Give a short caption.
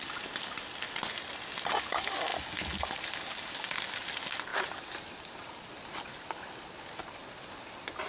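Bacon sizzling in a small camp frying pan, a steady high hiss, with frequent sharp clicks and taps of tongs against the pan.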